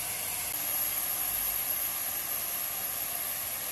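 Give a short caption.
Steady hiss of steam from a Pacific-type steam locomotive standing with steam up, swelling slightly a couple of times.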